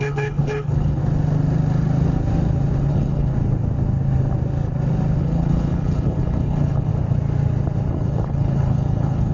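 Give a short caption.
A motorcycle on the road, with steady engine and road noise.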